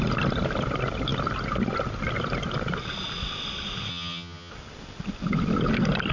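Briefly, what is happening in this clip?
Underwater sound of a scuba diver's exhaled bubbles rushing from the regulator in two long bursts.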